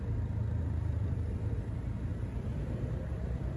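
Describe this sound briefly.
Large coach bus's diesel engine running close by as the bus rolls slowly up, a steady low rumble.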